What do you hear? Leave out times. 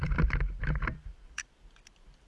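Dry cocos palm fronds and fruit stalks rustling, scraping and crackling close against the camera, with scattered knocks and clicks.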